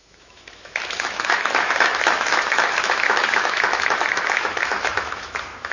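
Audience applauding, beginning about a second in after a moment of near silence, then dying away near the end.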